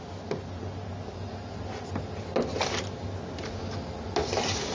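Handling noise: a few light clicks and knocks, about two seconds apart, as clear plastic airbrush cases are moved about, over a steady low hum.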